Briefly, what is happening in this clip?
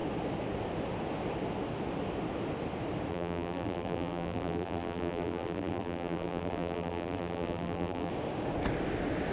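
Steady rush of a fast, churning river running in rapids, an even, unbroken sound of white water.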